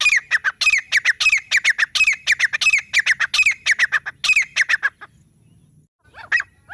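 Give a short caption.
Grey francolins calling.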